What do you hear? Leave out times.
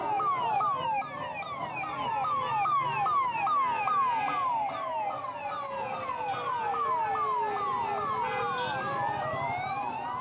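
Emergency-vehicle sirens from ambulances just ahead: one on a fast yelp, quick rising sweeps over and over.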